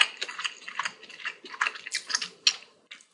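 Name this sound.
chewing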